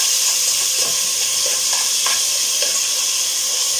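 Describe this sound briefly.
Grated onion sizzling in melted ghee in an aluminium pot while a metal spoon stirs it, scraping against the pot; the onion is being browned.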